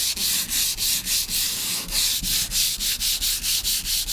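Hand sanding with 400-grit sandpaper on the primed steel of a car's trunk lid: quick, rhythmic back-and-forth rubbing strokes, feathering the edges of the sprayed primer smooth.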